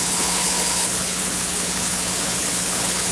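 Steady hiss with a low, steady hum underneath, and a faint high tone that stops about half a second in: the background noise of an old analogue videotape transfer with no programme sound.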